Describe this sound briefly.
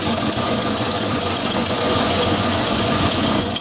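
Commercial planetary mixer running steadily, its motor and gears humming as the wire whisk beats sponge cake batter in the steel bowl.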